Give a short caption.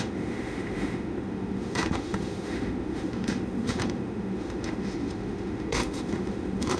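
Plastic DVD cases being handled: a dozen or so sharp clicks and clacks at irregular spacing as cases are picked up, opened and set down, over a faint low hum.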